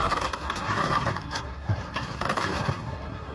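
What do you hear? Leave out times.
Wooden building being crushed and torn apart by an excavator: a dense run of cracking, snapping and splintering timber over the steady hum of the machine's engine.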